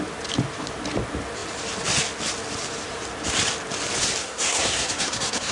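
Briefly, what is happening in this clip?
Thin tissue-paper wrapping rustling and crinkling in short, faint bursts as it is unfolded by hand, with a few light knocks from handling.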